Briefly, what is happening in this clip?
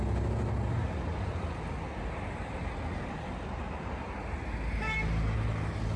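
Road traffic.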